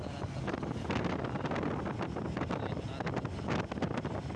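Wind gusting hard over the microphone of a moving motorcycle, with the engine running underneath.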